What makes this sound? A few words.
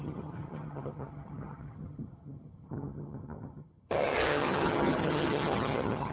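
rumble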